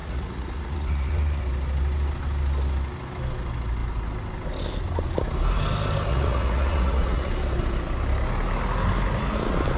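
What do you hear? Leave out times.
A tabby-and-white cat purring loudly while its head is stroked.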